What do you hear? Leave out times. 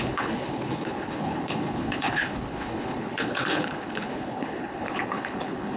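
Light, irregular clicks and taps of small plastic toy pieces being handled, a few of them sharper knocks.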